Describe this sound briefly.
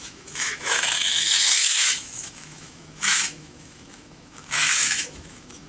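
A craft-knife blade slicing through a crumbly green block, about a dozen separate dry, crunchy cuts with short pauses between them.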